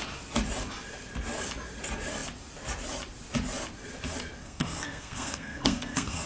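Stylus strokes on a drawing tablet: faint, quick scratchy swipes, about two a second, as long straight lines are drawn freehand.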